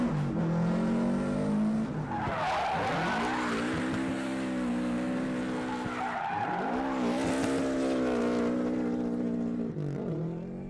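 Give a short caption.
Subaru rally car's turbocharged flat-four engine revving hard up and down again and again while drifting, with tyres skidding.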